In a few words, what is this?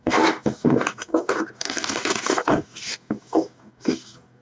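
cardboard box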